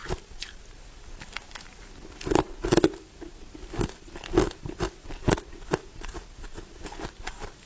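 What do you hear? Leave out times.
Powdery freezer frost being bitten and chewed: a steady run of crisp crunches.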